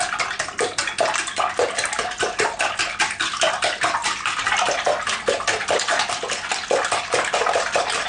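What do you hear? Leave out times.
Wire whisk beating raw eggs in a glass bowl.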